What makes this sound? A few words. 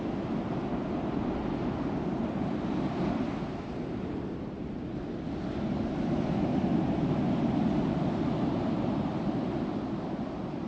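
ocean waves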